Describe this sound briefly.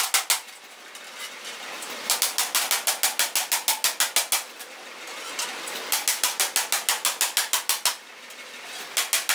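A 15 kg power hammer pounding a steel hoe blade held in tongs, shaping its curve.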